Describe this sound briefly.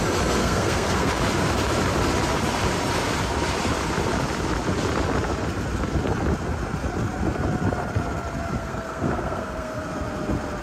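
Wind rushing over the microphone and road and traffic noise while riding a Sur-Ron electric dirt bike, with a faint whine that slides slowly down in pitch.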